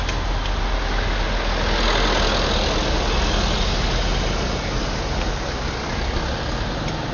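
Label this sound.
scooter engine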